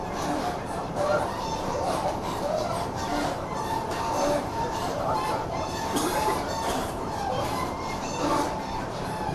on the train to Mascot Station - junction of compartment